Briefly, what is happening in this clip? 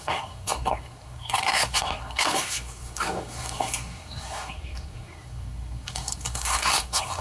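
Scissors cutting cardstock, trimming around card pieces: faint runs of short snips with pauses between them.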